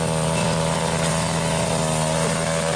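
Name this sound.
dirt bike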